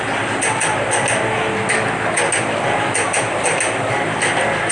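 Light clock-like ticking, short sharp clicks at roughly two to three a second, often in close pairs, over a faint steady background hum.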